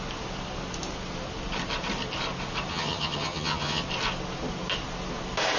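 Ballpoint pen scratching along a metal straightedge as a line is drawn on masking tape: a run of faint, short strokes. A single click follows, and near the end a louder, brief rustling scrape that fades.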